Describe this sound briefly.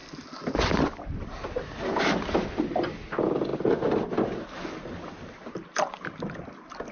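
Handling noise of a small lake trout being held in a small boat and released over the side: rustles, knocks against the boat and water sounds.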